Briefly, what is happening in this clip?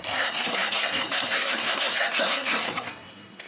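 Torx T10 screwdriver turning out the screws from the back of a TiVo's metal case.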